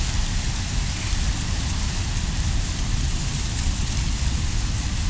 river Oder floodplain, Kienitz / Letschin - wind in dry reed
river Oder floodplain, wind in dry reed
(Sony PCM D50, DPA4060)
Letschin, Germany